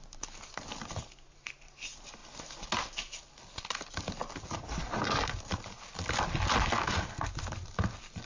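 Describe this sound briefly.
Purple reformed gym chalk being crumbled and crushed by hand: dry crunching and crackling as pieces break off and chunks drop onto a pile of powder.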